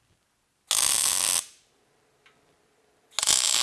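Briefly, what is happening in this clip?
Two short MIG tack welds on steel tubing.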